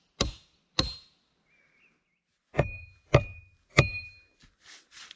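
Six sharp blows on the wooden log frame of a dugout, in two sets of three about half a second apart; the later three carry a short metallic ring. Soft scuffing follows near the end.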